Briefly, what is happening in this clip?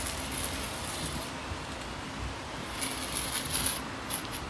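Stick of chalk scraping across a concrete patio in two long strokes.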